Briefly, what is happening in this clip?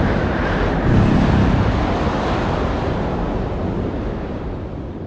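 Sound-designed rushing noise for a production company's logo ident, like a deep gust of wind.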